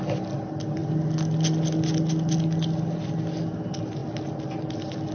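Small hand ratchet clicking in quick, irregular runs as it tightens a mounting bolt on an LED fog light pod's plastic bracket, mixed with gloved hands handling the parts. A steady low hum sits underneath.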